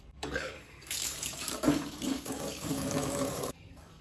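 Water splashing and sloshing in a plastic bucket as a cloth is pushed into it and worked by hand to soak it for mopping the floor. It cuts off suddenly near the end.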